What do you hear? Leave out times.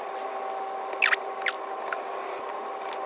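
Small wooden kumiko strips clicking and tapping irregularly as they are pressed and slotted together into a lattice, with a few clusters of quick clicks. A faint steady hum runs underneath.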